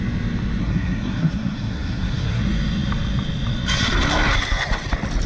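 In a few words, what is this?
motorcycle crash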